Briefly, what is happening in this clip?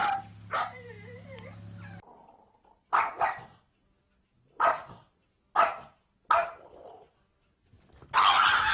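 Dogs barking and yelping in a fight: a few short, sharp barks.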